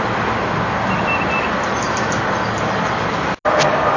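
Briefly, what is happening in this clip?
Steady rumble of passing vehicles.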